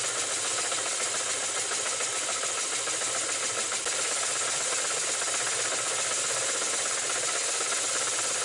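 Gauge one three-cylinder model locomotive chassis with Gresley conjugated valve gear running on compressed air: a steady hiss of exhaust with a fast, even beat and light mechanical clatter from the motion, running at about the speed its builder would want on the track.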